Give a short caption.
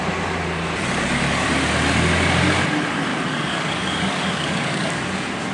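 Electric hair clippers with a zero guard running, buzzing steadily as they cut hair.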